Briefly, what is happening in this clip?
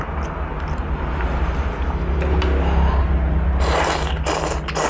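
Close-up eating sounds from a bowl of noodle soup: noodles slurped and chewed, with metal spoon and chopsticks clicking and scraping against a ceramic bowl.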